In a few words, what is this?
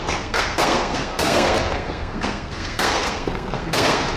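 fireworks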